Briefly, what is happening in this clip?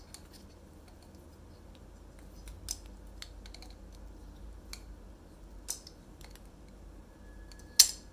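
A clear PVC Squiddy-U clone balisong trainer being flipped by hand. The plastic handles clack together and against the pins in sharp, irregular clicks.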